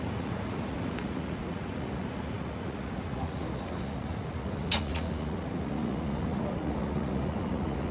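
Steady low outdoor rumble of traffic, with two sharp knocks in quick succession about five seconds in, and a fainter click just after one second.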